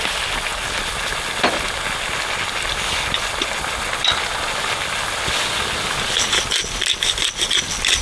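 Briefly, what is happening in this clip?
Fast, repeated scraping strokes in two spells.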